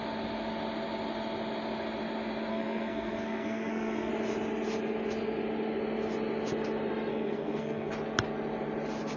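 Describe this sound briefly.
Steady electrical hum with a faint hiss from a switched-on Stranger PBT-701 power amplifier, with two brief clicks.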